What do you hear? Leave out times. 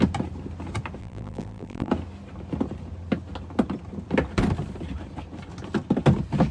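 Plastic clicks and knocks of a new flush water pump being worked back into its housing in a Thetford cassette RV toilet.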